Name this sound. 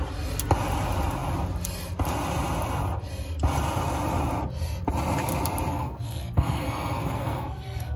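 fanning air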